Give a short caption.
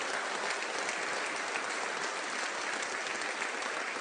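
Large audience applauding.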